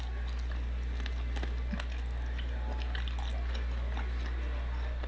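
Close-miked chewing of a chicken wing: biting and wet mouth sounds with irregular small clicks and crackles, over a steady low hum.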